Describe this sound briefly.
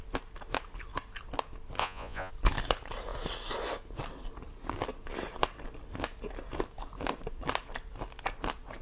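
Eating sounds: soft, wet chewing of jelly.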